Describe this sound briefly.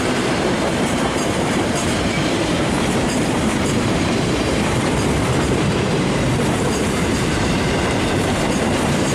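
Steel wheels of a long train of loaded flatcars rolling past on the rails: a loud, steady, unbroken rolling noise.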